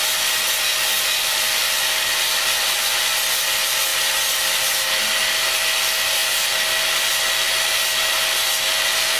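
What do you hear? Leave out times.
Angle grinder running at a steady speed with a constant whine, its flap disc grinding the rough, flaky outer layer off a cattle horn with a continuous rasping hiss.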